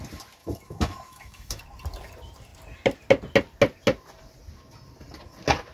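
Scattered sharp knocks, with a quick run of five about three seconds in.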